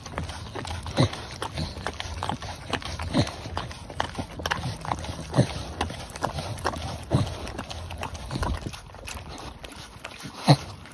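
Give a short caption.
Staffordshire bull terrier licking and lapping raw food from a rubber Lickimat, tongue and lips making irregular wet smacks and clicks.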